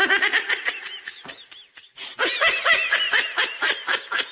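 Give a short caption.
A person laughing in quick repeated pulses.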